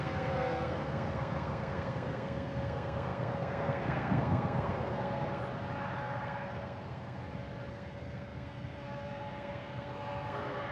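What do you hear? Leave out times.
Freight cars rolling across a girder bridge.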